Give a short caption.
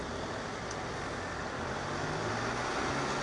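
Road traffic of cars and vans driving by one after another.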